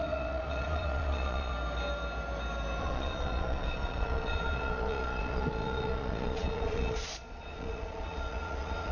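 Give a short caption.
EMD SD60 diesel-electric locomotives passing close by with the 16-cylinder engine and turbocharger whining.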